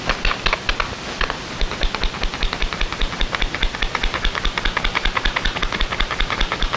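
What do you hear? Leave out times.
Squeeze-handle flour sifter clicking as it is worked by hand, sifting flour into a measuring cup. A few scattered clicks.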